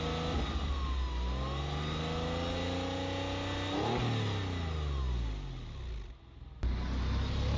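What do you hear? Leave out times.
Exhaust of a Porsche 996's flat-six through an aftermarket FVD stainless-steel sport muffler set (TÜV street version), revved repeatedly.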